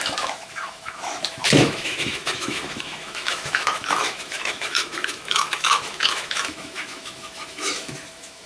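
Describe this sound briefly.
Beagles nosing and pawing a plastic bucket on a rug: irregular knocks, bumps and scrapes of the plastic.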